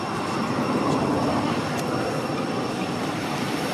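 Steady rumbling background noise with no distinct events, and a faint high steady tone above it.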